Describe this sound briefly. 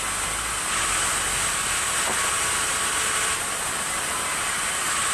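Sawmill band saw running and cutting black acacia log into boards: a steady loud hiss with the motor underneath.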